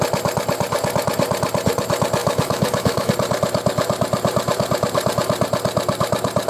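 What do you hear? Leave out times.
1937 Lister D single-cylinder stationary engine running steadily, with a rapid, even beat of firing strokes.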